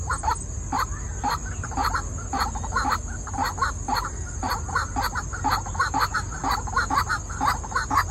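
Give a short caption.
White-breasted waterhen calling.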